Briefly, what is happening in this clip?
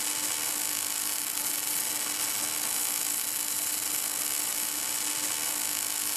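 Arc of an automatic pipe welding machine burning steadily on a steel pipe joint: an even hiss with a steady hum under it, unchanging throughout.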